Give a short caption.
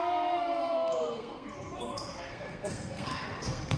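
Basketball dribbled and bounced on a gym court, with players' voices calling out over it and echoing in the hall.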